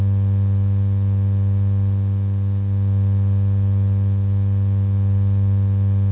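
Steady electrical hum: a strong low tone with a ladder of evenly spaced weaker overtones, level throughout.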